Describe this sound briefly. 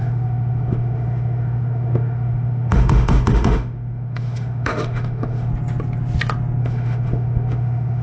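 Rubber spatula scraping cake batter out of a stainless steel mixing bowl, with four bursts of quick tapping as it knocks against the metal bowl to shake the batter off, and a few single clicks between.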